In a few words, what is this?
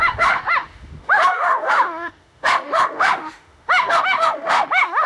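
dog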